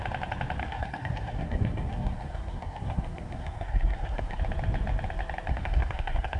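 White storks clattering their bills at the nest: a fast, dry rattle of many clicks a second that carries on with a slacker stretch midway. A low rumble runs underneath.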